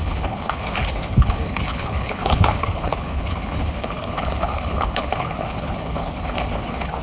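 Footsteps crunching on a gravel driveway, with a few sharper clicks about 0.5, 2.5 and 5 seconds in, over a steady low rumble.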